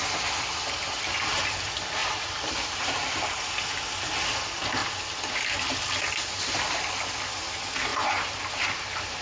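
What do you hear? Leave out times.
Crab pieces and masala paste frying in a kadai with a steady sizzle, while a spoon stirs the mix, scraping and clicking against the pan now and then.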